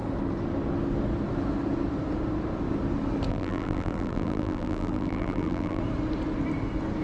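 Steady low mechanical hum of a large, near-empty terminal hall, with two even hum tones under a broad rumble, typical of building ventilation and machinery.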